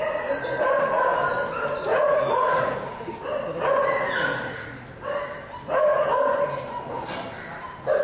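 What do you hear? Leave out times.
Shelter dogs barking and yelping in their kennels.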